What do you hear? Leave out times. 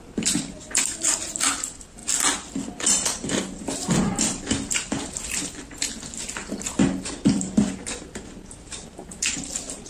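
Close-miked eating by hand: wet chewing and lip-smacking, a steady run of sharp smacks and clicks, with fingers now and then working rice and curry on a steel plate.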